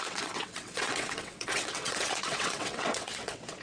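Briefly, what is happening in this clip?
A folded paper advertisement insert being unfolded by hand.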